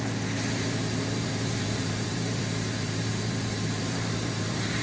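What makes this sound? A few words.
machinery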